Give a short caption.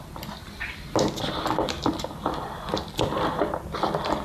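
Close-up kitchen handling sounds of cream being worked onto a cake: sparse soft scrapes and clicks of a metal offset spatula.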